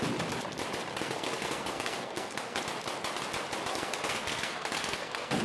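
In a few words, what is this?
firecracker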